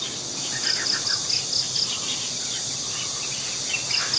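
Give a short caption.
Steady high insect drone.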